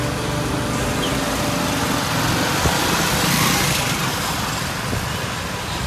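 Street traffic noise: a motor vehicle passing, its sound swelling about halfway through over a steady background hum.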